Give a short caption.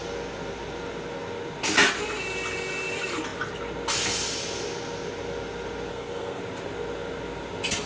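Long Island Rail Road M7 railcar vacuum toilet flushing.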